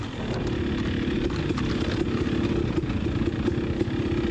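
Husqvarna TC250 single-cylinder two-stroke dirt bike engine. Its revs drop quickly right at the start, then it holds a steady, even note at part throttle.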